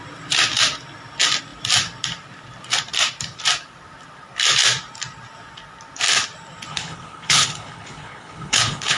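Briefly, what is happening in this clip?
Plastic 4x4 speed cube turned fast by hand: irregular sharp clicks as the layers turn and snap into line, sometimes several in quick succession.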